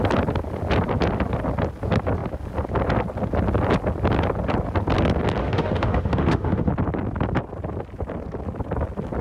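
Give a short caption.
Wind buffeting the microphone.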